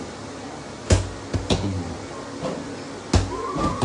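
Two sharp knocks about two seconds apart, the first a little over a second in, with a few fainter taps between them, and a brief voice sound near the end.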